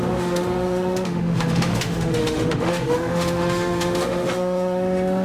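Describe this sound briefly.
Rally car engine heard from inside the cabin, running hard on gravel: its pitch climbs through each gear and drops sharply at gear changes and throttle lifts, about half a dozen times. Gravel and stones clatter against the car throughout.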